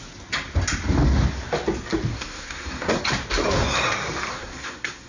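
Playing cards being handled and dealt onto a wooden table: scattered soft knocks and rustles, a few of them with a dull thud.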